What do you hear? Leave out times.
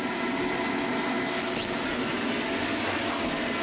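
Electric blower fan keeping an inflatable bounce house inflated, running with a steady whir and a faint hum.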